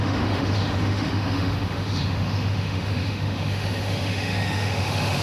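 Steady low mechanical hum from a Brunimat milk vending machine as it dispenses fresh milk into a plastic bottle.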